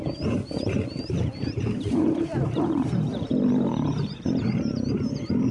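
Lions growling continuously in a squabble over beef at feeding, as the big male fights off the lionesses. High bird chirps and a short trill sound faintly over the top.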